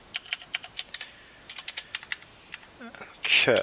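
Typing on a computer keyboard: a quick, irregular run of keystrokes over the first three seconds or so, entering a row of hash characters.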